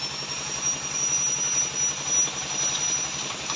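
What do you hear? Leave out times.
Homemade cement mixer's engine running steadily, with a few short knocks and scrapes as wet concrete is tipped from a bucket into a steel mould.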